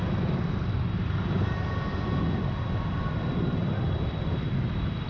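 Motorbike riding at speed: a steady, loud rush of wind on the microphone over the bike's engine and tyre noise.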